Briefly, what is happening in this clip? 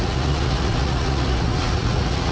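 A steady low machine hum and rumble that runs on unchanged, with no distinct knocks or clicks standing out.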